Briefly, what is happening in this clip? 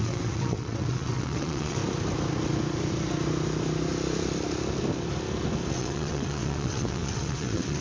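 Motorcycle engine running at riding speed in slow traffic, its note rising and falling a little with the throttle, over a steady rush of road and wind noise.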